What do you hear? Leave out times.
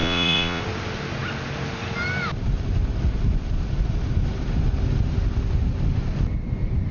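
Motorcycle engines running as the race escort passes, with a few short high chirps.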